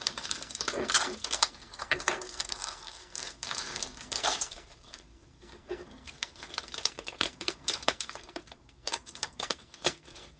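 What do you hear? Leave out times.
Clear protective plastic film being peeled off a new graphics card, crinkling and crackling in an irregular run of small crackles.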